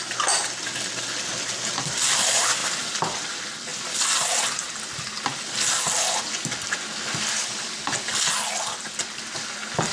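Potatoes in onion-tomato masala sizzling in oil while a wooden spoon stirs them, with a scraping sweep every couple of seconds and a few light knocks of the spoon on the pan. This is the bhuna stage, the masala being fried down before water is added.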